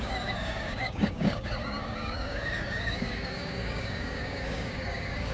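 Battery-powered ride-on toy pickup truck's electric drive motors and gearboxes whining as it drives over grass, with a couple of knocks about a second in; the whine cuts off suddenly as the truck stops at the end.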